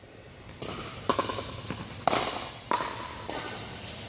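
Pickleball rally: a plastic pickleball popping off paddles and bouncing on the court, about six sharp pops half a second to a second apart, echoing in a large hall.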